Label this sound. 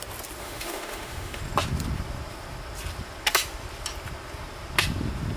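digging tool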